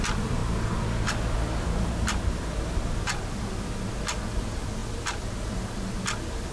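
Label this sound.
clock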